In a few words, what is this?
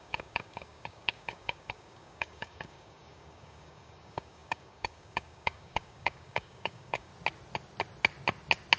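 hatchet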